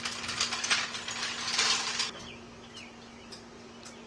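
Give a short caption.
Hand work under a Subaru Impreza wagon while its fuel tank is worked loose.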